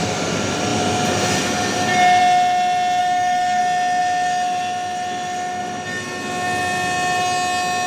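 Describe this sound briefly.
CNC router spindle running at high speed with its bit milling into the edge of a plywood panel: a steady high-pitched whine over the rasp of cutting wood.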